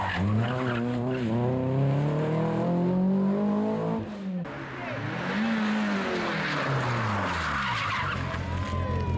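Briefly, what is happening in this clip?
Rally cars driven hard through a tight tarmac hairpin, one after another: engines rev up and drop back repeatedly through the gear changes and braking, with tyre squeal and skidding.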